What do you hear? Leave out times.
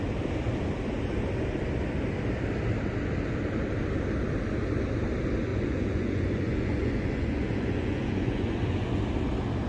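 Engines of a Plasser & Theurer RM900 high-output ballast cleaning machine running with a steady drone.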